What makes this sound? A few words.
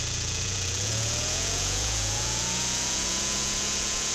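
engine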